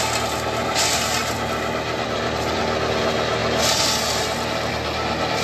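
Tractor's diesel engine running steadily, driving a tractor-operated mobile shredder as it cuts plants in the field, with swells of hissing noise every second or two.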